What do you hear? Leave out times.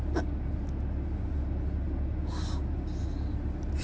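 Automatic pet feeder dispensing dry kibble.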